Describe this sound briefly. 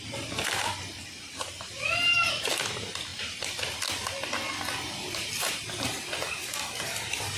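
Crinkling and rustling of a foil snack pouch and its cardboard box as the pouch is handled and worked open, in scattered short crackles and clicks.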